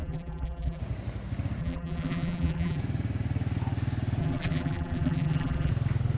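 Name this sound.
motorcycle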